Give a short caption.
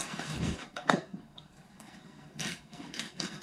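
Scattered short rustles and clicks of a cardboard laptop box being handled.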